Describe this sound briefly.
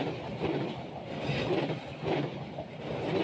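Diesel locomotive passing close by.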